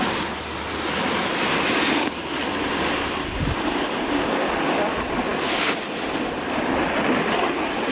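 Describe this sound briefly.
Wind buffeting the camera microphone over a continuous hiss and scrape of riding down packed snow.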